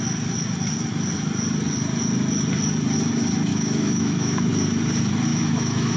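A steady, high-pitched insect drone, one thin tone that pulses slightly, over a louder low steady rumble, with a few faint ticks.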